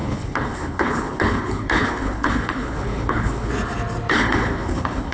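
Chalk writing on a blackboard: a string of short scratchy strokes and taps, about two a second, as letters are written.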